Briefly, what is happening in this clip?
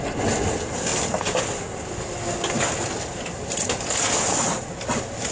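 Inside a moving E657-series limited-express train.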